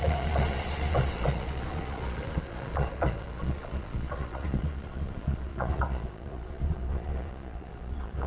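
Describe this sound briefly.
Echigo Tokimeki Railway ET127-series electric train pulling away: its traction motors whine, rising slowly in pitch as it gathers speed, while the wheels clack over the rail joints. The sound fades as the train draws off.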